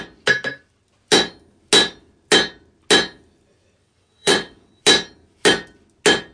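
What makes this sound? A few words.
hammer on anvil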